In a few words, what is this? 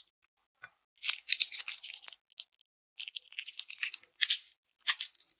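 slime handling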